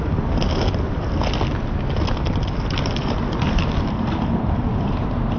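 City street ambience: a steady low rumble of traffic with regular clicking footsteps on the pavement, about one and a half steps a second.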